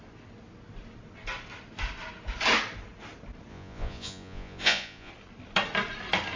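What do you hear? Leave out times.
Plates and cutlery clattering and clinking as they are set out on a table, in an uneven run of knocks and rattles.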